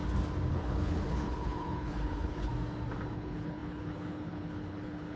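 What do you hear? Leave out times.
Wegmann tramcar running, heard from inside the driver's cab.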